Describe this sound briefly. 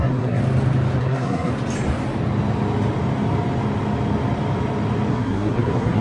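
Steady low machinery hum inside an MEI hydraulic elevator car.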